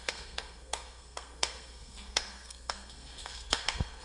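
Chalk on a blackboard while a word is written: about ten light, sharp taps at uneven intervals over a faint low hum.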